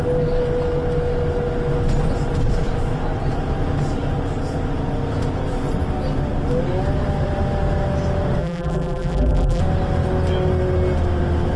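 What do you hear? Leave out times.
Scania Citywide LE city bus (Scania CK280UB) driving in service, its five-cylinder diesel engine running with a steady low drone.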